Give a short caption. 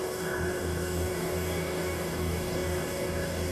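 John Deere tractor engine running at a steady speed, an unbroken, even drone heard close up from the operator's seat while the tractor plows snow with a rear blade.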